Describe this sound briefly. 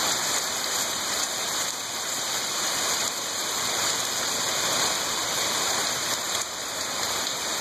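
Heavy rain pouring onto pavement, a street and lawns: a steady hiss of rain hitting hard wet surfaces.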